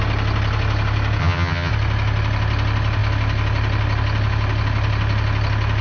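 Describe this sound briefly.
Motorhome engine idling steadily, a constant low hum with no change in speed.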